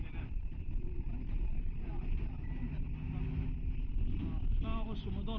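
Bus engine running, a steady low rumble heard from inside the passenger cabin, with passengers' voices over it toward the end.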